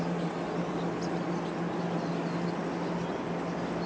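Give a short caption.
New Jersey Transit train of double-deck Multilevel coaches rolling slowly past on the track beside the platform: a steady low hum over the rumble of the wheels, with scattered short high squeaks.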